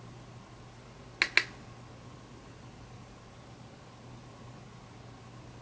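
Two sharp clicks in quick succession about one and a half seconds in, over a faint steady room hiss.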